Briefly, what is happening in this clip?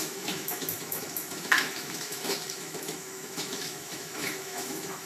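Steel balls rolling along a plastic Fischertechnik flexible track, a continuous rattling rush.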